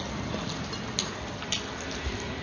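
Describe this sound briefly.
Rain falling on wet pavement: an even hiss with irregular sharp drop ticks, along with footsteps on the wet ground.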